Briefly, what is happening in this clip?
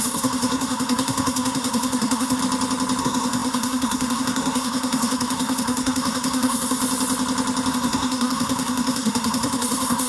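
Steady motor hum in a small spray booth, with short bursts of high air hiss from a spray gun several times.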